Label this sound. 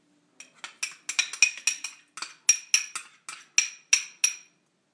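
spoon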